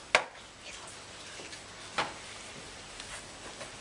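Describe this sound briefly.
Scattered light knocks and rustling from objects being handled at a table.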